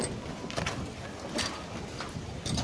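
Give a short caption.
Irregular knocks, clicks and rattles as a wood-framed gate panel is handled and pushed open.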